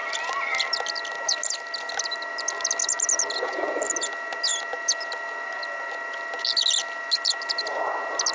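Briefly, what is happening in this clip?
Paper sticker sheet and its backing crinkling and crackling in quick, irregular little crackles as stickers are peeled off by hand, over a faint steady high whine.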